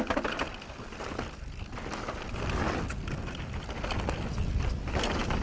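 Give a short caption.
Downhill mountain bike descending rough dirt and gravel trail, heard from a helmet camera: wind rushing over the microphone and tyres on loose ground, with constant rattling and sharp knocks from the bike over bumps.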